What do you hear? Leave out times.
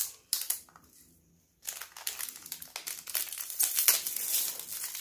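Gift wrapping paper being crinkled and torn as a present is unwrapped.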